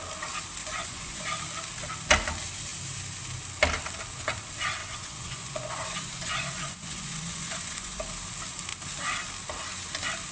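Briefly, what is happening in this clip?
Minced beef filling sizzling steadily in a pan as it stews, with a few sharp clicks of the stirring spoon against the pan.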